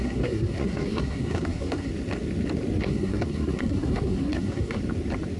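Horses' hooves clopping on an asphalt road at a walk, a quick uneven run of sharp clicks about four a second, over a steady low rumble.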